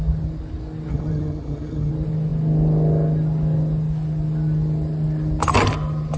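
Metal chains and cage of a disc golf basket rattling in two short jangles near the end, as discs are handled in the basket. Under it runs a steady low motor hum.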